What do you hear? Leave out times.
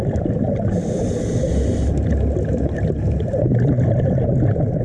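A scuba diver breathing through a regulator underwater.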